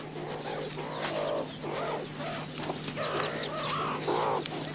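Meerkats giving a run of short, repeated calls.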